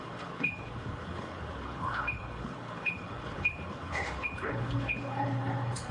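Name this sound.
oven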